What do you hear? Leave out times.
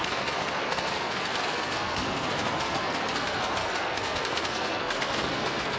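Fireworks and firecrackers on the Scoppio del Carro cart going off in a dense, continuous run of rapid bangs and crackles.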